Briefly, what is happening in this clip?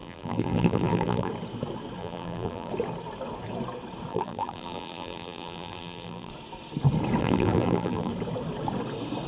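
A scuba diver's exhaled bubbles from the regulator heard through an underwater camera housing.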